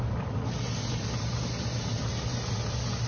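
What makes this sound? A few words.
simmering sauce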